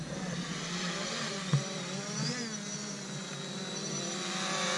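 JJRC X11 Scouter quadcopter drone's propellers whirring in flight, the pitch wavering up and down with the throttle and growing louder as it flies back toward the pilot. A brief knock sounds about one and a half seconds in.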